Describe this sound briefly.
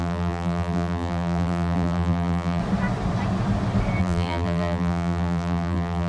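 Inside a moving car's cabin: the steady rumble of the engine and tyres on the road, with voices talking now and then.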